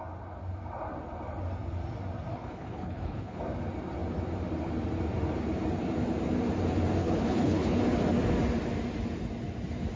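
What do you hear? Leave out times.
Stainless-steel JR electric multiple unit in blue-and-cream Yokosuka Line stripes running through the platform.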